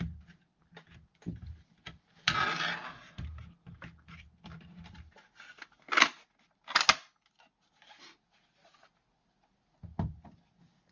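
3D-printed PLA plastic folding gun shell being folded closed by hand: plastic parts clicking and rubbing, with a scraping slide about two and a half seconds in and two sharp clicks in the middle as it snaps shut. A couple of plastic knocks against the wooden desk come near the end.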